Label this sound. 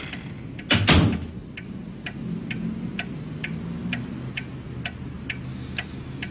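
ticking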